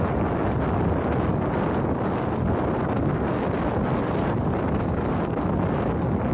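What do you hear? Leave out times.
Diesel locomotive running along the line, heard from the open cab side with heavy wind on the microphone.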